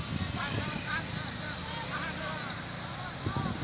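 Road traffic on a hill bend: a vehicle engine passing with a steady low rumble, and people's voices calling out in short snatches over it.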